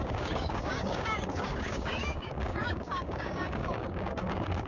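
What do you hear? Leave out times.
Wind buffeting the microphone of a rider on a moving open golf cart: a loud, steady rumble.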